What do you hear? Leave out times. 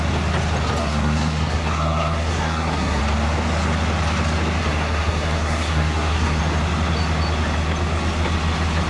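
Heavy diesel engines of a tipper dump truck and a Komatsu crawler bulldozer running steadily under work, with dirt and rock sliding out of the truck's raised tipper bed.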